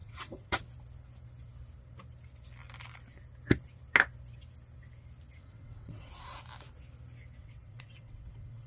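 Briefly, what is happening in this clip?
Paper-craft work by hand: a few sharp clicks and taps.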